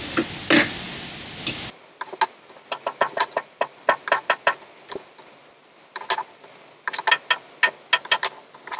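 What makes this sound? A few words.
computer mouse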